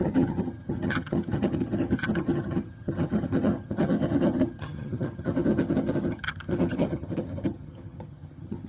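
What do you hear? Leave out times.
Fine-tip permanent marker scratching rapid short strokes on a canvas board, in bursts with brief pauses.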